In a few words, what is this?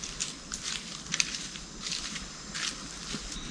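footsteps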